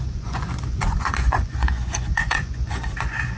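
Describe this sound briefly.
Small 3D-printed plastic collapsible crate being folded and unfolded by hand: its hinged panels click and snap into place, with scraping and rubbing of plastic on plastic between the clicks. The scaled-down parts fit tightly.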